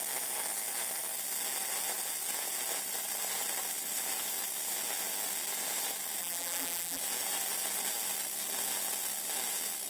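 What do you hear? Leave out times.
A steady machine hum.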